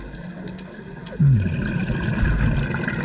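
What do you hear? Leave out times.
Scuba diver breathing underwater through a regulator.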